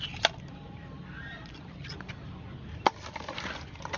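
A utensil clicking and knocking against a ceramic plate while blue crab salad with shell pieces is moved around on it. There are a few sharp clicks, the loudest about three seconds in and a quick cluster near the end, over a low, steady background hum.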